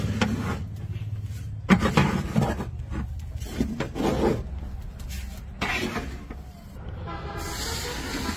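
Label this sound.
wok cooking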